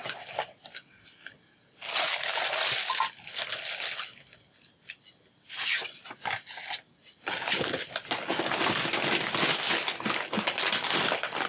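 Plastic packaging crinkling and rustling as items are handled and moved about, in three bursts, the last and longest filling the second half.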